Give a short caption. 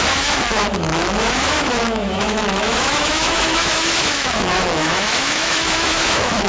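Dodge Viper V10 engine revving hard while drifting.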